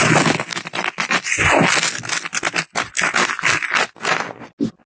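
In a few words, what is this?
ear pick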